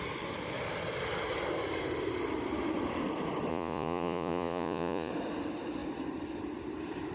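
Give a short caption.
Boeing 787-10 airliner on final approach passing low overhead.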